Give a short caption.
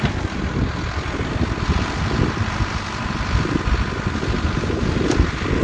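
Mecalac 12 MXT wheeled excavator's engine running as it moves its boom and bucket, under gusty wind buffeting on the microphone.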